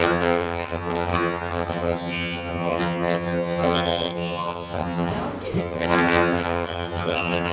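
Squash rally: a run of sharp smacks as the ball is struck by rackets and hits the court walls, with short high squeaks of shoes on the wooden floor, in a reverberant court.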